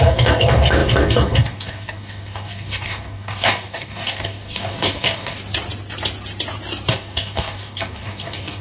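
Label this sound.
sink cleaning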